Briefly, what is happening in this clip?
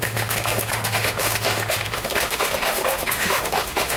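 An open container of broth being shaken hard.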